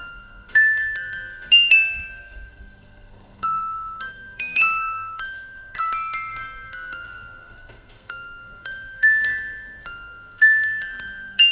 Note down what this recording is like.
17.11.2008 15:00 zigarettendose, anzünder, spieluhr (dr. schiwago), plastik, versteckt in einem buchimitat von goethes "leiden des jungen w."